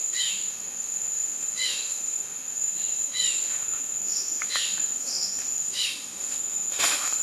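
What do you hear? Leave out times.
Tropical rainforest ambience: a steady high-pitched insect drone.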